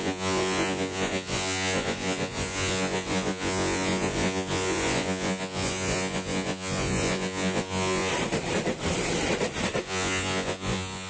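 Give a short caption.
Ex-JR East 205-series electric commuter trains passing at close range: a steady rumble with wheels clattering over the rail joints.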